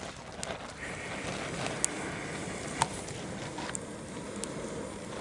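Air blown steadily through a hollow bracken-stem blow tube into campfire embers to bring them up to flame, with a few sharp crackles from the fire.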